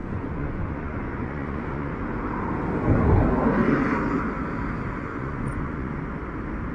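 City street traffic noise, with a vehicle driving past that swells to its loudest about three seconds in and then fades.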